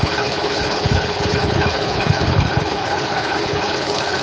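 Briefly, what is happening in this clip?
1990 Ford L9000 dump truck's diesel engine idling, a steady drone, with irregular low thumps underneath.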